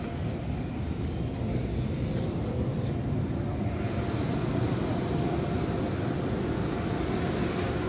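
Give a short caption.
Camera drone's propellers buzzing as it descends to land.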